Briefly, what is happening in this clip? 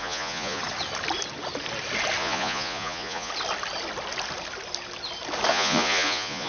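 River current rushing and lapping around a drift boat.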